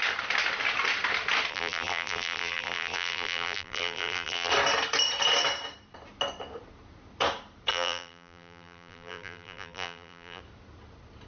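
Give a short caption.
Kitchen glassware and utensils clinking and knocking during drink preparation.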